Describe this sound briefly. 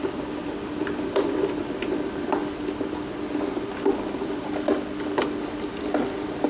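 Model railway locomotive's Halling motor bogie running with a steady hum, over irregular sharp clicks and ticks from the loco's and coaches' wheels on the 12mm gauge track.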